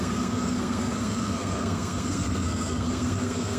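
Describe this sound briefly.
Tower crane's drive motors humming steadily from inside the operator's cab as the jib slews, with a steady high whine over a low hum and a few sharp clicks.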